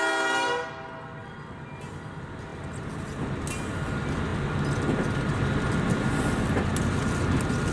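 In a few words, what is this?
train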